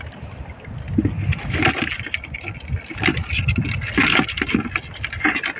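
Water splashing and sloshing in a plastic tub, with irregular knocks and clatter as hands sort swimming crabs in it, over a low steady rumble.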